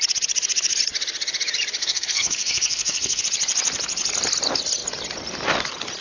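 Loud insect chorus, a fast, even pulsing buzz that eases off about five seconds in.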